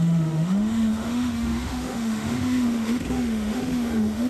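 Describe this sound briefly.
Nissan Patrol off-road 4x4's engine labouring as it climbs a muddy slope.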